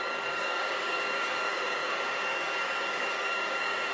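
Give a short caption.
Dust extractor running steadily beside a slowly turning lathe while 120-grit abrasive is held against the inside of a wooden bowl, giving a steady whir and hiss.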